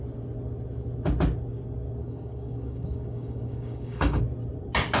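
Kitchen clatter of dishes and containers being handled: two light knocks, another a few seconds later, then a louder rattling clatter near the end, over a steady low hum.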